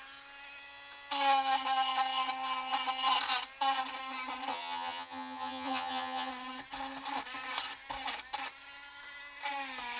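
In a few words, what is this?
rotary tool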